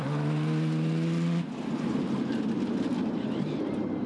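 Off-road racing buggy engine held at steady high revs, then cutting abruptly about one and a half seconds in to a rougher, noisier engine sound.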